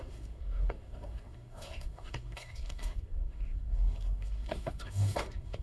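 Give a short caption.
Scattered clicks and knocks of hands working at the back of a desktop PC tower, plugging in a keyboard cable.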